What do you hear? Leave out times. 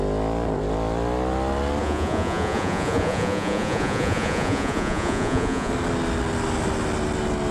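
2015 Yamaha R1's crossplane inline-four engine under way.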